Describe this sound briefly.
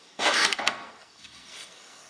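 Wooden scraping and knocking: a few light knocks.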